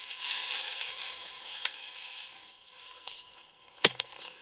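Rustling through dry brush, with a sharp knock about three and a half seconds in, over a steady high-pitched pulsing of night insects.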